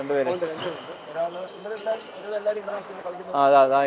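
Sharp, irregular hits of badminton rackets striking shuttlecocks, roughly every half second, under quiet, indistinct talk.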